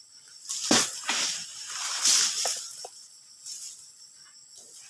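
Oil palm fronds being cut with a long pole sickle: a sharp knock about a second in as the blade bites, then a long rustle of palm leaves about two seconds in as the frond is dragged down and tears loose, followed by a few light ticks.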